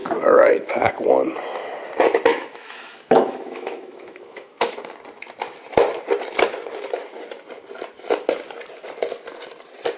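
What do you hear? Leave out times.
Hands handling a cardboard trading-card box and its wrapped card packs: scraping and light knocks of cardboard, with pack wrappers crinkling and being torn open, in irregular short bursts.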